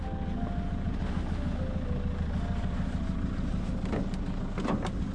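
Volvo car idling steadily. A few sharp clicks from the door handle and latch a little past the middle as the driver's door is opened.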